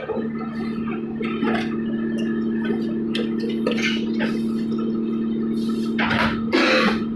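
Light clicks and taps of metal parts being handled inside a Speed Queen clothes dryer's cabinet over a steady low hum, with two louder knocks about six seconds in.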